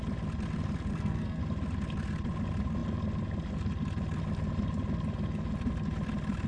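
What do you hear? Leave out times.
A boat motor running steadily at low speed: an even low hum with a thin steady whine above it.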